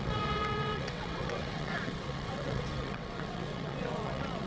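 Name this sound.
scoreboard buzzer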